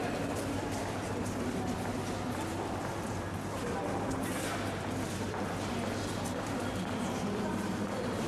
herne-wanne - wanne-eickel hbf
wanne-eickel hbf
18 December